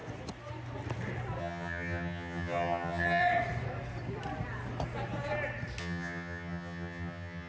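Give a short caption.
Ambience of an indoor box lacrosse game: distant shouting voices on and around the floor.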